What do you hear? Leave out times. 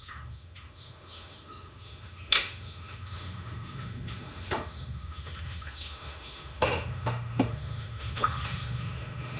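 Hands handling fish pieces in a vinegar-and-salt marinade in a stainless steel bowl, making small wet sounds and scattered light clicks.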